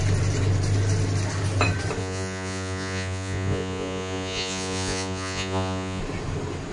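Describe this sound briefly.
A fork whisking flour and water into a thin batter in a steel bowl, scraping and clinking against the metal.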